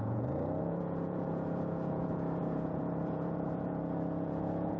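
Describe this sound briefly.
2020 Audi RS6 Avant's 4.0-litre twin-turbo V8 exhaust running at steady revs under load.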